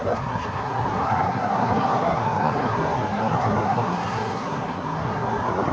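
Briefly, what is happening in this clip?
Car traffic going by.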